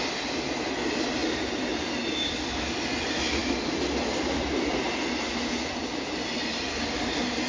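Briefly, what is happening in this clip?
Intermodal freight train's cars rolling past close by: a steady rumble and clatter of steel wheels on the rails, with no letup.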